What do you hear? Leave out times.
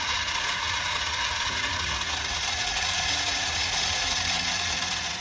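A small motor running steadily, heard mostly as a loud, even hiss.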